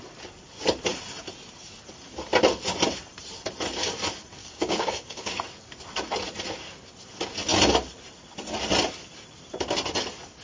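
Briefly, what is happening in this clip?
Irregular scraping, rustling and knocking of a caver squeezing through a tight, muddy cave passage: oversuit and boots rubbing and bumping against rock and mud.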